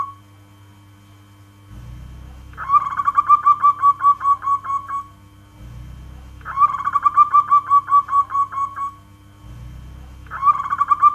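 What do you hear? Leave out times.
Zebra dove (local perkutut) cooing.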